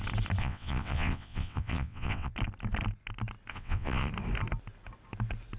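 Rapid, irregular knocks and thuds of a cricket batsman running between the wickets with a body-worn camera, over a low rumble of wind on the microphone; the knocks thin out about four and a half seconds in.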